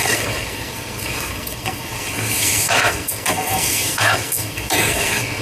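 Long steel spoon stirring and scraping grated bottle gourd halwa around a kadhai, several louder scrapes against the pan over a steady low sizzle from the gas-heated mixture. The gourd's water is mostly cooked off and sugar has just been stirred in.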